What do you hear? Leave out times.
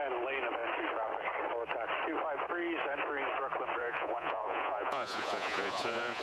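Voice chatter over a Cessna 172's aircraft radio, heard through the headset intercom: short bursts of voice.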